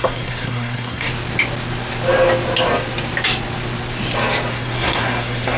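Scattered light clicks and ticks, about seven of them at irregular spacing, with a few brief soft rustles over a steady low hum.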